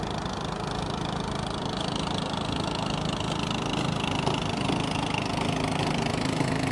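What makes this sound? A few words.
boat engine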